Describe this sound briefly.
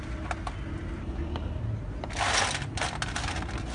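Small metal parts of a truck gearbox clinking and tapping as they are fitted by hand.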